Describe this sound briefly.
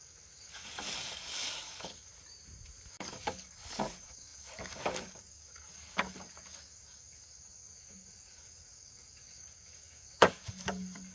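Machete chopping green bamboo poles: irregular sharp cracks, some single and some in quick clusters, over a steady high-pitched drone of insects.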